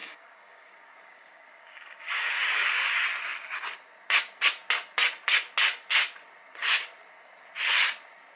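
Kitchen knife slicing through a hand-held sheet of magazine paper as a sharpness test. There is one long hissing cut about two seconds in, then a quick run of about eight short slices, then another longer cut near the end.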